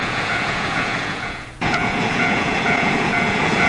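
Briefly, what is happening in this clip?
Passenger trains running past on an electrified line.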